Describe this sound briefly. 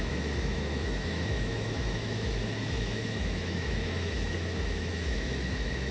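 F-15EX Eagle II jet fighters taxiing, their twin General Electric F110 turbofans giving a steady jet rush with a high-pitched turbine whine.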